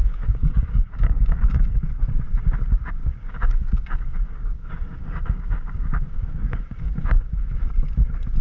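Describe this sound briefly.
Wind rushing over the microphone of a camera mounted on a mountain bike descending a dirt trail, with constant rattling and knocks from the bike over rocks and roots.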